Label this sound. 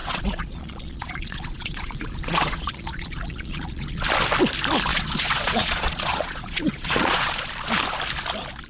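water splashing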